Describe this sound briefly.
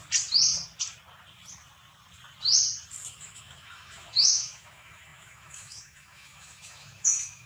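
A bird chirping over and over.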